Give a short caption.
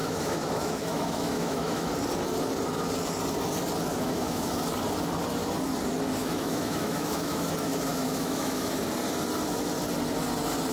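A field of 305 sprint cars racing on a dirt oval, their 305-cubic-inch V8 engines running together in a loud, unbroken drone whose pitch wavers up and down as the cars go around the track.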